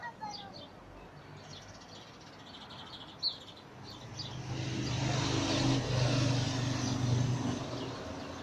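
Small birds chirping. A single knock comes about a third of the way in. Then a motor vehicle passes, its engine hum and road noise swelling over a few seconds and fading away.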